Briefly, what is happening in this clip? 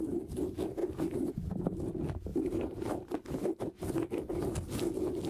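Hands rubbing, scratching and squeezing a rubbery spiky squishy ball close to the microphone, a dense, rapid run of rubbing and scraping strokes with the strands rustling.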